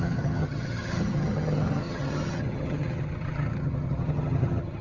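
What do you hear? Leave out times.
UAZ-469 off-roader's engine revving up and easing off again and again, about six surges, as the truck labours through deep mud.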